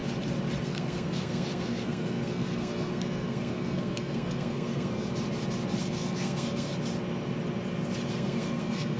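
Tissue rubbed back and forth over a laser-engraved wooden agenda cover in quick repeated strokes, wiping the engraving residue off the surface. A steady low machine hum runs underneath.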